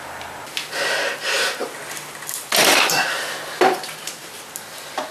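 Plastic brake fluid reservoir being pried and worked off an old brake master cylinder on a workbench: two short scraping noises, then a loud knock about two and a half seconds in and a smaller click about a second after.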